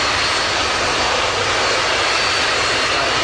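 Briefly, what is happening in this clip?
Antonov An-225 Mriya's six D-18T turbofan engines running as the aircraft rolls past on the ground: a steady, loud jet rush with a thin high whine over it, unchanging throughout.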